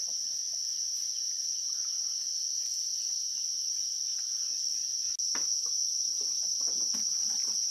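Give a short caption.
Insects droning steadily in a high-pitched chorus, with faint scattered knocks and rustles underneath.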